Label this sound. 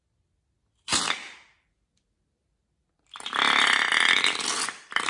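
balloon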